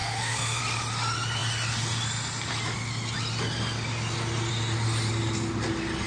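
Electric 1/10 RC buggies racing, their motors whining up and down in pitch, over a steady low hum.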